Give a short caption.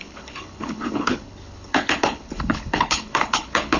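Plastic toy fruits and vegetables handled and cut apart with a toy knife: bursts of quick plastic clicks and taps. Water runs and trickles in the toy kitchen sink underneath, with a faint steady hum in the later part.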